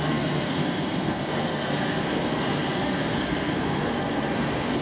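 Airbus A319-112's twin CFM56-5B turbofan engines at takeoff power as the airliner climbs out, a loud steady jet rumble, heaviest in the low end.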